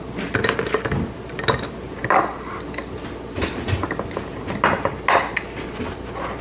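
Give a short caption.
Hard baked dog biscuits dropped by hand into a glass clip-top jar, clinking and knocking against the glass and each other in an irregular run of small clatters. Sharper clinks.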